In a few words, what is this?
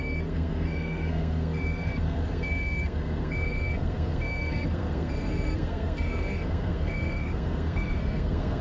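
backup alarm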